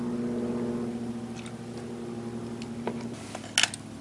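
Steady low machine hum, which stops about three seconds in, followed by a couple of faint clicks.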